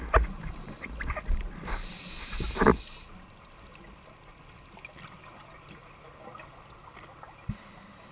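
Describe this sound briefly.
Underwater.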